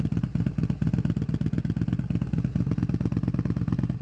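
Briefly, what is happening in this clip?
Yamaha Bolt 950's air-cooled V-twin idling steadily through a custom slip-on exhaust, with a heavy, tight bass note.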